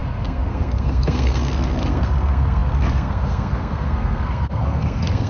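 Mountain bike riding on a dirt trail: tyres rolling over dirt and dry leaves, with a steady low rumble and scattered clicks and crackles.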